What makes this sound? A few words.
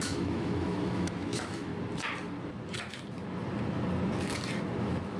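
air fryer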